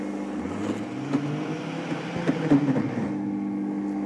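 Oster Versa 1400-watt blender motor running on low speed while boiling water is poured in and mixed into flour. Its note wavers, with a few knocks in the middle, then it cuts off at the end.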